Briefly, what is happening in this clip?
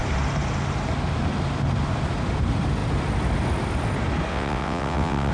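Wind rumbling on a phone's microphone outdoors in a storm.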